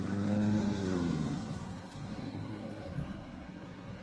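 A motor vehicle engine passing close by, rising in pitch and loudness to a peak about a second in, then falling away.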